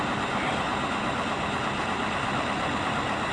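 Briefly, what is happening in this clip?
Fire truck engine running steadily, a continuous loud drone, with faint voices and a few short clicks over it.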